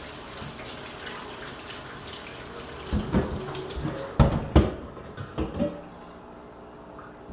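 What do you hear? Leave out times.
Brown water that driftwood was boiled in, poured from a large enamel pot into a stainless steel sink.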